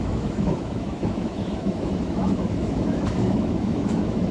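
Electric multiple-unit (EMU) local train running, heard from on board: a steady rumble of wheels on track, with a few sharp clicks as the wheels cross rail joints.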